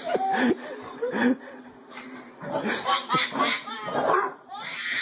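A large dog barking in short, sharp barks, several in the first second and a half and a quicker run near the end, mixed with a baby laughing.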